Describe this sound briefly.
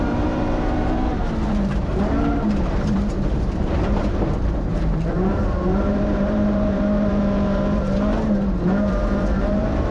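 Rally car's Vauxhall 2.0-litre four-cylinder engine at stage pace, heard from on board: loud and continuous, the revs repeatedly climbing and dropping back as it runs through the gears and eases for corners.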